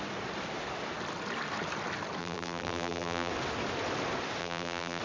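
Steady rushing of a river's flowing water, an even hiss with no rhythm or pitch.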